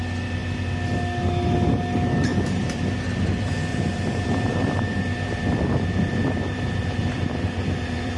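Stoneblower track-maintenance machine running while standing: a steady diesel-engine drone with a constant high whine over it, swelling slightly about one and a half seconds in.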